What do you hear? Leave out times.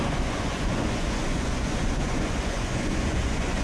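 Large waterfall pouring down a rock face into a gorge: a loud, steady rushing that does not change.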